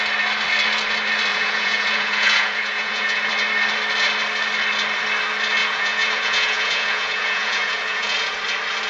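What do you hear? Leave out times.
Märklin 74861 H0 model turntable's electric drive whirring as the bridge rotates: a steady hum with a rasping gear noise over it.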